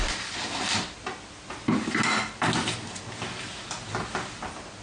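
Soldering tools and small parts handled on a wooden desk: a few soft knocks and clicks as solder wire, tweezers and a soldering iron are picked up and set against the board, the loudest a little after two seconds in.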